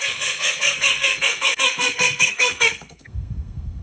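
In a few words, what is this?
animal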